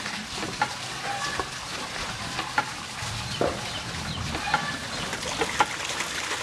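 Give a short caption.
Meat cleaver chopping pork on a wooden board: sharp knocks at irregular intervals. Chickens are heard in the background.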